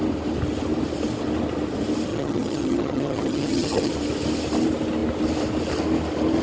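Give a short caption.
A boat's engine running at a steady pitch as the boat moves across open water, with wind buffeting the microphone in gusts.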